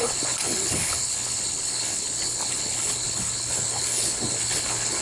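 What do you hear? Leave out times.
Steady high chirring of a cricket chorus.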